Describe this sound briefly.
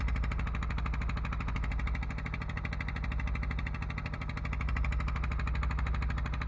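Engine of a small wooden fishing boat running steadily under way, a continuous low drone, with water washing along the hull.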